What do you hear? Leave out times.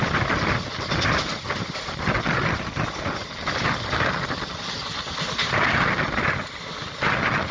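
Passenger express train running at speed, heard from onboard: a steady rumble of wheels on the rails with constant rattling and clatter.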